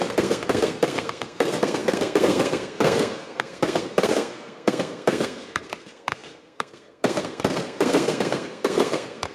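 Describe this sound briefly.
Fireworks display.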